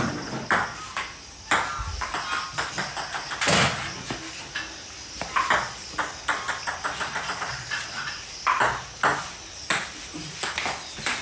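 Table tennis ball clicking off paddles and the table during a rally: sharp, separate ticks coming at an irregular pace, sometimes in quick pairs.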